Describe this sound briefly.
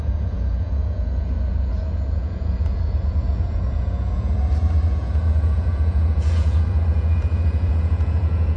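Diesel yard locomotives running and moving a cut of rail cars, with a steady low engine drone.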